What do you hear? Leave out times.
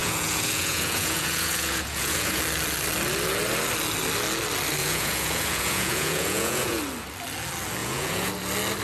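Several demolition derby cars' engines revving hard, their pitch rising and falling over and over as they accelerate and ram each other.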